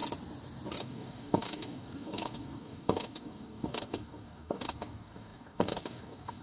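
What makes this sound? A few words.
screwdriver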